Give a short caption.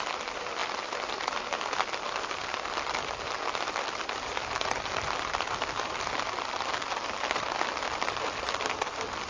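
Steady rain falling, a dense patter of close drops.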